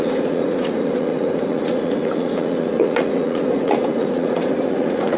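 Passenger train carriage's running noise from inside: a steady rumble and hum. About halfway through come two quick sharp clicks, then a third just after.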